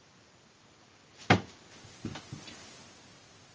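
One sharp click a little under one and a half seconds in, followed by two softer clicks about a second later: a hand on the top of a clear acrylic-cased Raspberry Pi alarm clock, reaching for its controls to set the alarm.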